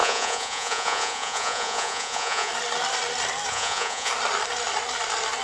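QiHui portable ice blender running, its blades crushing ice that rattles against the jar, with a faint rise and fall in pitch about once a second.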